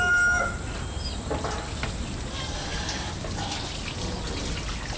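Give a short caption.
A sharp knock.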